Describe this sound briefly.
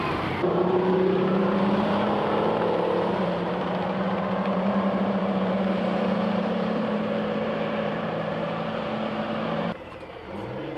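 Engines of tracked armored vehicles running as they drive.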